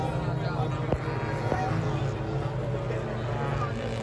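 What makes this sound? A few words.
race car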